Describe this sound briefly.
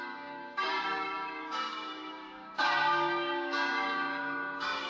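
A peal of several church bells rung from a stone bell tower.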